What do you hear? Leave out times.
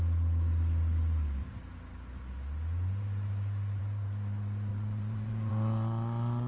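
Exhaust note of a Corsa's C20XE 2.0-litre 16-valve four-cylinder, picked up by a microphone at the exhaust while driving.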